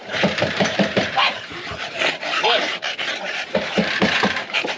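Dogs panting hard in quick, irregular breaths, with scuffling noises.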